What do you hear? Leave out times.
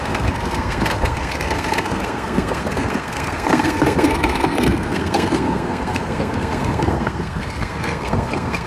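Riding noise from a moving electric bike: wind buffeting the microphone over tyre rumble on asphalt.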